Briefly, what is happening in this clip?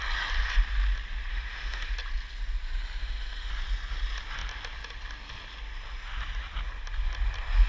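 Skis sliding and scraping over packed snow during a downhill run, with wind buffeting the microphone as a constant low rumble.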